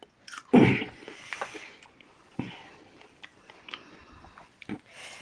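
A man chewing a raw green chilli and letting out short breathy gasps at its heat, three in all, the last and loudest a little before the end.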